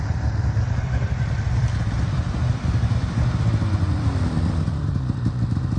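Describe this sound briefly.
Snowmobile engine running loud under load, its pitch rising and falling again and again as the throttle is opened and eased.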